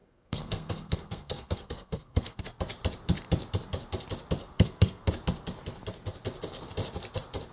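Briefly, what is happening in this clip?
Stencil brush pouncing acrylic paint through a plastic stencil onto a canvas.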